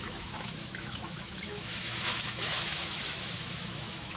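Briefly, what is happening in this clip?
Water splashing and sloshing as macaques swim in a muddy pool, with several short, louder splashes scattered through.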